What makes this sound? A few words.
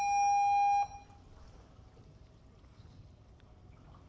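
horn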